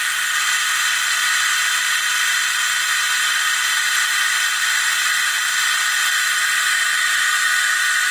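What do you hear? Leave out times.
ORCA Blitreme 3 brushless RC motor running flat out on a gear dyno at about 22,000 rpm, turning the dyno's gears.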